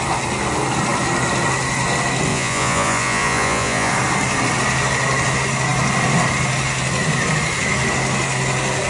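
Small electric motor of an HO scale switcher locomotive running on 9-volt battery power as it rolls along the track: a steady hum with a faint high whine.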